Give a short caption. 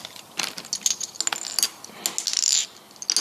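Small clear plastic bag holding the model's engine parts, crinkling and rustling in irregular bursts as it is handled and opened by hand. Two sharp clicks of the small parts.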